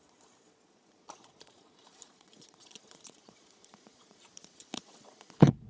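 Crackling and rustling of a mountain-bike tire and tube being worked by hand around the rim on dry wood chips, with scattered small clicks. Near the end comes a single sharp thump, the loudest sound.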